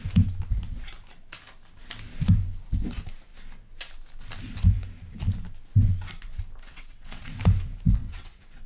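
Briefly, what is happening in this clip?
Baseball trading cards and pack wrappers being handled on a table.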